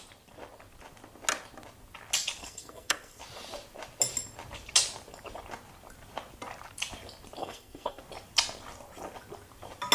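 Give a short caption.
Close-up mukbang eating sounds: instant noodles in broth slurped off a fork, chewing, and a metal fork and spoon clinking against a ceramic bowl.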